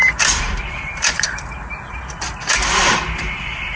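A car's warning chime beeps once, then a few sharp clicks as the ignition is tried, and the 2007 Honda CR-V does not start. This is the intermittent no-start that the mechanic puts down to a loose battery terminal and a battery hold-down that isn't holding.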